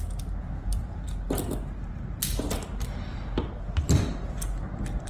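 Small tubing cutter being worked on a brake line: a run of light, irregular metallic clicks and ticks, with one heavier knock about three and a half seconds in.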